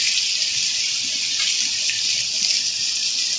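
Cauliflower, carrots and green beans sizzling in oil in a kadai: a steady hiss with a few faint crackles.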